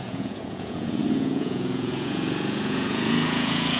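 Small motorcycle engine running as it passes close by, growing louder about a second in.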